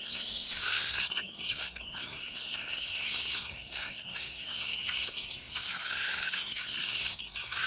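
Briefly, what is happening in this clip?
A brood of thrush nestlings begging at the nest.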